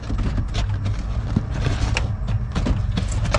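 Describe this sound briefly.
Irregular small clicks and scratches of a wire being pushed by hand behind the edge of a van's fabric headliner, with a low steady hum underneath.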